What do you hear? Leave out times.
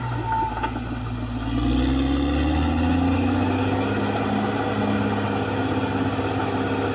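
Caterpillar D6R XL bulldozer's diesel engine running steadily.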